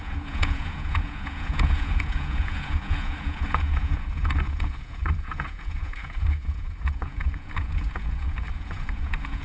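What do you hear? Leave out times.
Mountain bike riding fast down a rocky dirt trail: wind buffeting the microphone as a deep rumble, with frequent clicks and knocks from the bike and tyres over stones.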